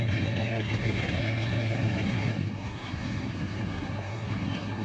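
1980 Dodge Ramcharger's carbureted engine idling steadily through its new exhaust, a little louder in the first couple of seconds.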